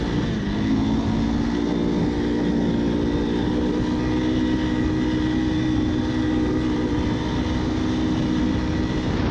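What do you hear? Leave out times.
Engine of a Yamaha YTM225 three-wheeler, an air-cooled four-stroke single, being ridden.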